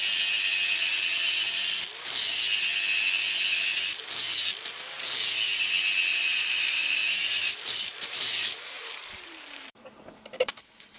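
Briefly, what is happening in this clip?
Angle grinder with a cutting disc cutting through a steel rod.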